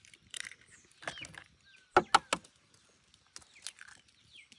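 Eggs being cracked one after another: sharp eggshell cracks and knocks, the loudest close together a little past two seconds. Faint bird chirps in between.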